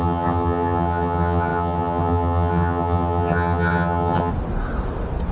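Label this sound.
background noise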